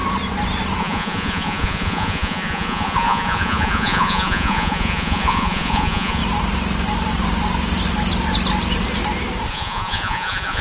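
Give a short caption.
Outdoor wildlife ambience: steady high insect buzzing with a fast pulsing note, and birds chirping now and then.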